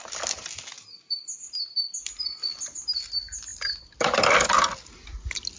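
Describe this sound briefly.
Water sloshing and splashing in a plastic tub as a hand rummages in it, in irregular bursts.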